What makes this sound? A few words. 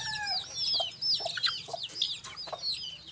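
chicks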